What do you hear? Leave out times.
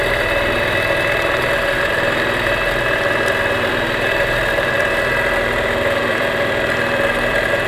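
Longarm quilting machine stitching steadily: a continuous motor hum with the needle's rapid, uneven stitching pulse underneath.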